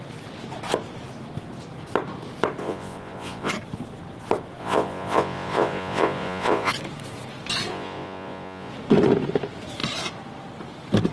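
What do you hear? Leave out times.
Knife chopping on a wooden cutting board.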